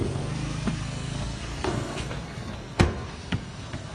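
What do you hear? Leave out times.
A vehicle engine idling steadily.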